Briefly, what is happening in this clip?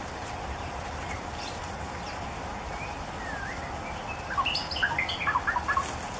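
White-rumped shama singing.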